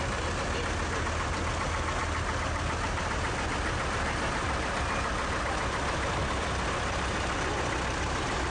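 Diesel tractor engines running steadily at low speed as vintage tractors drive past, a deep low rumble. A large green tractor passes close near the end.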